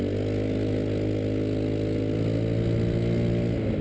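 Small go-kart engine running hard at a steady high pitch after pulling away, easing off slightly near the end.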